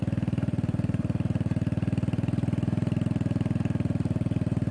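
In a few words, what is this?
motorcycle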